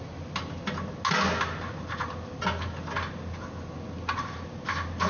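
Scattered light metal clicks and clinks as a torque converter inspection cover is fitted and its bolts started by hand, with one louder clank about a second in.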